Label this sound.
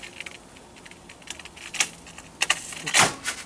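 tile cutter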